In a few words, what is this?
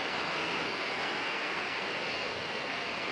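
river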